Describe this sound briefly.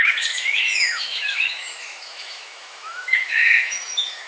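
Birds chirping and calling in short irregular bouts of quick high chirps and trills, over a faint steady background hiss.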